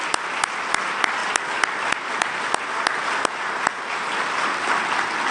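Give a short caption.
Audience applauding.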